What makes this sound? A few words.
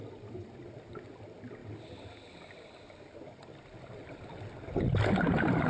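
scuba regulator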